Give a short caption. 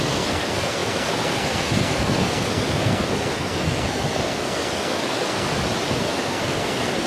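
Wind-driven lake waves breaking on a rocky shore, a steady wash of surf, with gusty wind buffeting the microphone as an uneven low rumble.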